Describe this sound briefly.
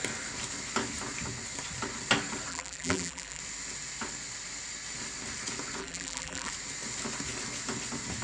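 A spatula stirs a thick maple syrup and peanut butter mixture boiling down in a non-stick saucepan. There is a steady sizzle as the last of the liquid cooks off, with occasional scrapes and taps against the pan.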